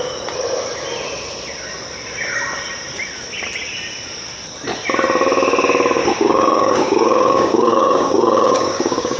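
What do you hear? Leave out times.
Mantled guereza (black-and-white colobus) monkeys giving their territorial roaring call. The call comes in three bouts of rapid, rhythmic pulsed roars.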